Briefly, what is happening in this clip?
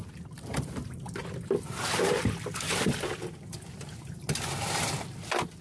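Fish-trap netting hauled over a boat's side.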